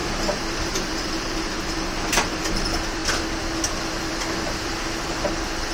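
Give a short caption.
Interior of a city bus riding slowly on a wet road.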